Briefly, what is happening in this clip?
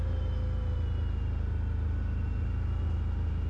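ATV engine running steadily under way, its pitch drifting slowly up and down with the throttle.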